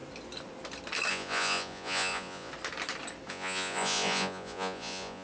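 Metal hand tools clinking and jangling together as they are rummaged through in a tool bag, in several clusters of bright metallic clicks, the loudest about four seconds in.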